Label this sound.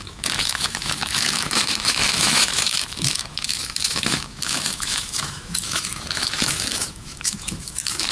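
potato chips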